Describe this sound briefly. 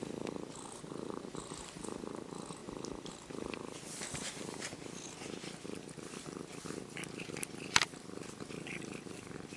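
Orange-and-white cat purring steadily right at the microphone while being stroked, with soft rustles of a hand moving over its fur. A single sharp click stands out late on.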